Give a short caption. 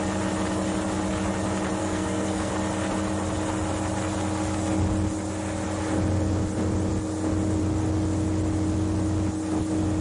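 Airboat's engine and large air propeller running at cruising speed as the boat skims across the marsh. It is a loud, steady drone of even pitch that swells and dips slightly a few times.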